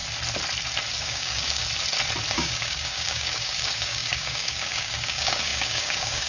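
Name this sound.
frying food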